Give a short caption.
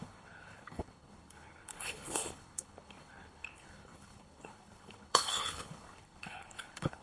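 Close-up eating sounds: chewing instant noodles in soup, with a metal fork and plastic chopsticks clinking against a ceramic bowl in short, scattered bursts.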